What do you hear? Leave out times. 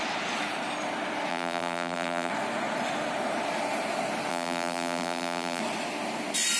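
Train hauled by an Indian Railways WAG-7 electric locomotive rolling past, a steady rumble of locomotive and coaches on the track that grows louder.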